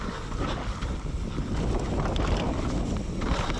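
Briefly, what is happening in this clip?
Wind buffeting the rider's camera microphone, steady and loud, over a running enduro motorcycle.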